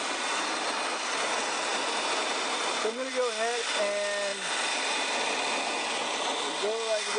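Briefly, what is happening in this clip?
RoboCut vacuum hair clipper running: its built-in vacuum and clipper make a steady, even airy noise as the cutting head is passed over the hair.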